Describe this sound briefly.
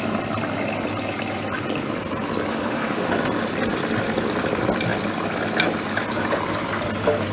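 Bosch Serie 4 VarioPerfect washing machine in its rinse cycle: water sloshing and running in the drum.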